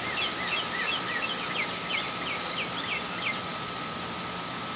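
Night insects droning steadily with a high hiss and a constant tone, joined by a quick run of short, high, falling chirps from about half a second in until about three and a half seconds in.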